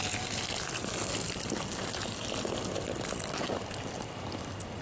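Boiling water poured from a kettle onto bare soil and gravel, a steady hiss with many small scattered clicks.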